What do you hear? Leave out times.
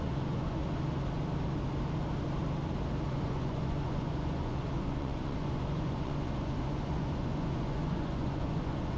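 Light helicopter in steady cruising flight, heard from inside the cabin: loud, unchanging engine and rotor drone with a strong low hum.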